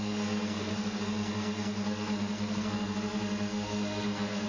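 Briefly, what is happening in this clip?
Multirotor drone's motors and propellers humming steadily, heard from its onboard camera.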